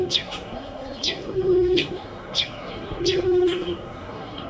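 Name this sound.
birds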